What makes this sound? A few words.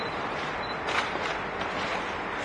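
clicks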